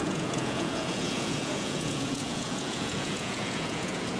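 Model steam locomotive pulling freight wagons along its layout track, over a steady background hubbub.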